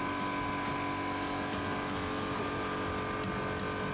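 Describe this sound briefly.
Triangle tea-bag packing machine running: a steady mechanical hum with several constant whining tones and faint light ticking from its mechanism.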